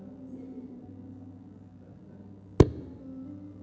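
A single sharp knock a little under three seconds in, over a low steady hum.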